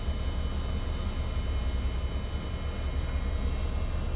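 Steady low machinery hum with a constant hiss and faint, steady high-pitched whines over it.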